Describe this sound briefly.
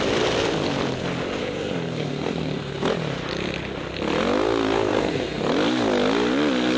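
Off-road motorcycle engine heard close up from on the bike, revving up and down again and again as the throttle is opened and closed over the track.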